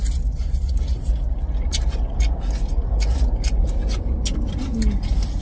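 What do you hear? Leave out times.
Eating sounds: plastic forks scraping and clicking against foam takeout containers while chow mein noodles are slurped and chewed, with many short sharp clicks throughout. Under it runs a steady low rumble inside the car.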